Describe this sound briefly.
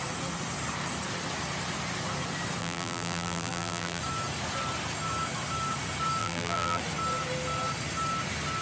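Sawmill band saw running steadily and cutting lengthwise through a log fed by hand, with a constant motor hum under the cutting noise.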